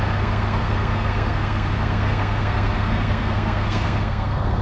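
Diesel engine of a septic vacuum truck running at a steady idle, with a constant low drone and hiss. A single light click about four seconds in.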